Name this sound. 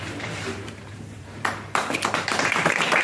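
audience applause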